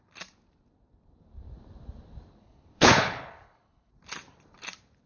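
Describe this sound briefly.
Mossberg 500 pump-action shotgun firing slugs.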